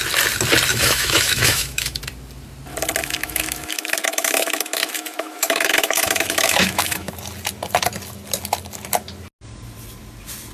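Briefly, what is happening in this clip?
Hands kneading, squeezing and pressing crumbly, textured slime, which gives a dense run of small crackling pops and squishes.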